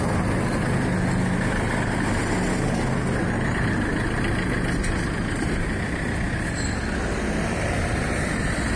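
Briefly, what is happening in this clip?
Street traffic: car and van engines running nearby, a steady low hum that swells and fades as vehicles move.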